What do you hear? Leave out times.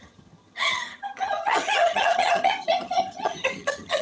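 Hearty laughter in rapid short bursts.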